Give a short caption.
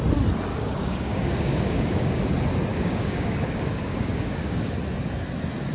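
Ocean surf breaking and washing up the beach in a continuous heavy rumble, with wind buffeting the microphone.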